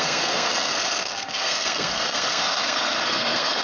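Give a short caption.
A trail of match heads burning along its length.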